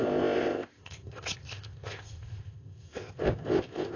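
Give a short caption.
Rustling and scraping with sharp metal clinks as the transmission drain plug of a 2018 Ford Explorer is refitted and wiped, in two loud stretches.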